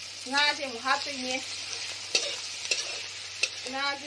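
Metal spatula stirring and scraping mushrooms and vegetables frying in a steel kadai, over a steady sizzle of frying, with a few sharp taps of the spatula on the pan near the middle. Short pitched squeaks come about half a second in and again near the end.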